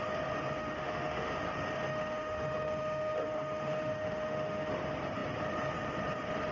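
Flat-die feed pellet mill running: a loud, steady mechanical drone with a constant whine held at one pitch.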